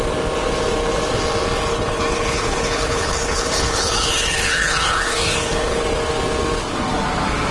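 Small two-stroke moped engine running steadily at speed, with wind and road rumble. Midway a second, higher engine whine swells and drops in pitch, and the engine note shifts near the end.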